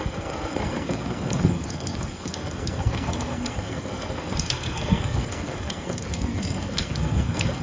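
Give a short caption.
Light rain tapering off: scattered drops pattering and dripping over a faint steady hiss.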